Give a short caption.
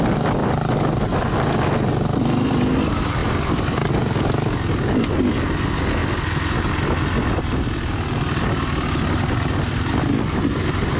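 Yamaha YZ250X two-stroke dirt bike engine running on a trail ride, its pitch stepping up and down with throttle.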